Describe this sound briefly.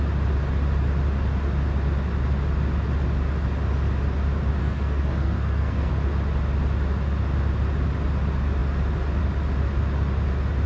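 A steady low hum with a constant rush of machine-like noise, such as a room fan or air conditioner makes.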